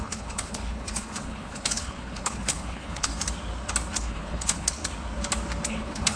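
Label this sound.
sound machine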